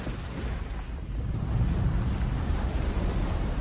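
Loud, continuous rushing of a torrent of sand pouring down, with a deep rumble beneath it, as a tomb booby trap is sprung.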